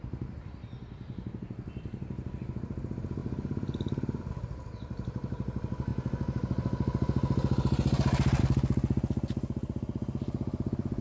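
Royal Enfield single-cylinder motorcycle with a Red Rooster aftermarket silencer riding past, its exhaust beating in quick, even pulses. It grows louder as the bike approaches, is loudest about eight and a half seconds in as it passes, then fades as it rides away.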